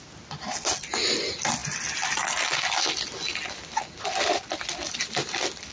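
Clear plastic wrap crinkling and tearing as it is pulled off a small cardboard package, and scissors cutting through it: irregular faint crackles with sharp snaps.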